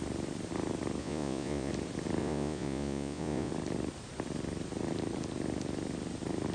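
Grey kitten purring softly, a low rumble that swells and eases about once a second with each breath, with a short break a little after four seconds in.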